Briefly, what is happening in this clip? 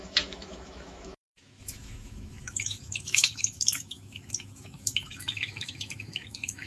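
Thin stream of water running from a bathroom tap into a ceramic basin, with scattered drips. After a short break, faint crackling rustles follow.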